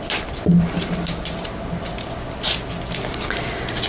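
Washi tape being pulled off its roll and torn by hand: a few faint, scattered crackles and snaps.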